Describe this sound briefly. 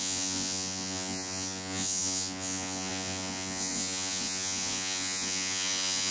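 BNSF intermodal freight train's flatcars loaded with truck trailers rolling past close by at speed: a loud, steady rush of steel wheels on rail.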